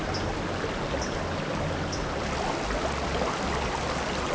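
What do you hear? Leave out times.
Shallow stream running over rocks, a steady rushing of water.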